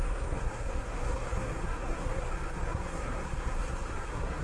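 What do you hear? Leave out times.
Motorcycle engine running steadily while riding, under a constant rush of wind and road noise.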